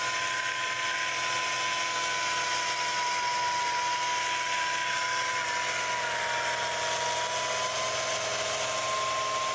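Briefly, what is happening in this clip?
Pneumatic orbital sander running steadily with a high whine while sanding a car's bare steel panel.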